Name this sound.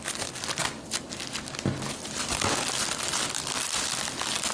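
cling film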